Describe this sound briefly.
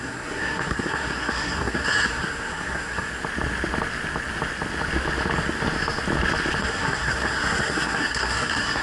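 Mountain bike rolling along a paved lane: steady road noise and rattling of the bike.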